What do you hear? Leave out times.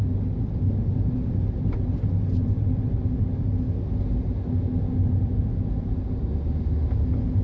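Steady low rumble of a car driving through city traffic: engine and road noise.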